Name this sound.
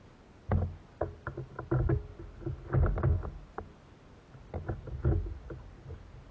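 kayak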